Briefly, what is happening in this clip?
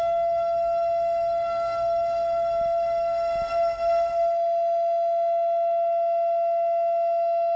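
Federal Signal Thunderbeam (RSH-10) outdoor warning siren, with a broken reflector disc, sounding a steady alert tone that holds one pitch.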